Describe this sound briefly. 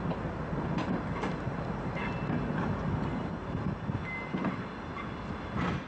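Unpowered DR1A diesel-train cars being towed slowly past on old track: wheels rumbling and knocking irregularly over rail joints, with brief faint squeals.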